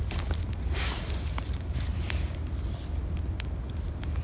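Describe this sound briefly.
Campfire of damp wood crackling, with sharp pops scattered all through it over a low steady rumble.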